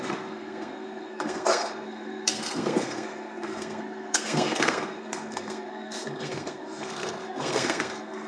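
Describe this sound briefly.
Slotted spatula scraping and stirring chicken leg pieces in a pan of bubbling tomato, garlic, ginger and green chilli paste.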